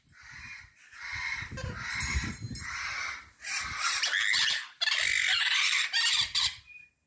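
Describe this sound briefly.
White-fronted Amazon parrots calling loudly in long stretches of harsh squawks separated by short quiet gaps.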